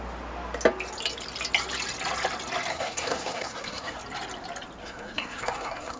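Water poured from a stainless steel Pathfinder bottle into a metal mess tin, splashing as the tin fills, easing off near the end.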